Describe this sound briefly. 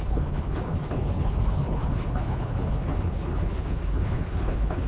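Moscow monorail train running along its elevated track, heard inside the car.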